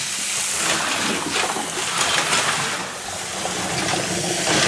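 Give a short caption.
Water running and splashing, with many small clinks and rattles throughout.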